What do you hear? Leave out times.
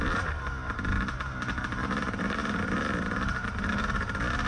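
Kawasaki KDX 220 two-stroke dirt bike engine running under throttle on a trail.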